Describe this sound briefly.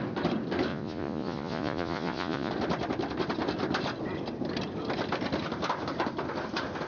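Toboggan sled running fast down a metal trough slide: a loud, steady rumbling rattle with many rapid, irregular clicks.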